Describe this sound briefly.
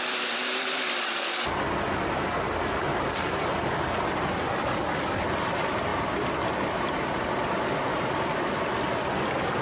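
Shallow stream running over rocks, a steady rush of water.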